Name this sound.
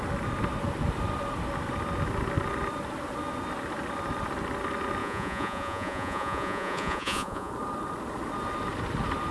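reversing beeper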